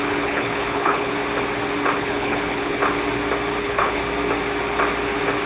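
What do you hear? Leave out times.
A Galaxy radio's speaker playing a received signal.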